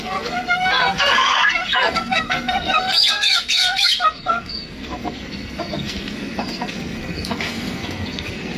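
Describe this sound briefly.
Chickens clucking and squawking.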